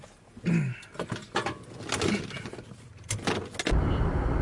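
Irregular clicks, knocks and rattles inside a crashed car with a shattered windshield. About four seconds in they give way abruptly to the steady low rumble of a car driving on a highway, heard from inside.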